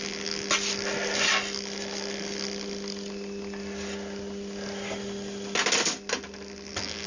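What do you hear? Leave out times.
Electric motor of a Meccano model running with a steady hum, with sharp clicks and knocks from the Meccano gearing and linkage scattered through.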